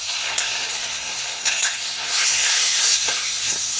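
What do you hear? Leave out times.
Sliced meat frying in hot oil in a wok.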